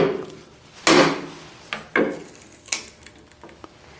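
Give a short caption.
A chisel struck with sharp blows, driving it into the paper glue joint between a maple platter and its sacrificial faceplate block until the joint splits.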